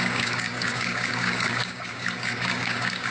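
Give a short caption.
Older Maytag top-load washing machine running with its lid open: water splashing and trickling in the tub over a steady low motor hum.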